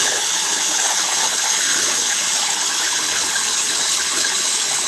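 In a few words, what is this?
dishwasher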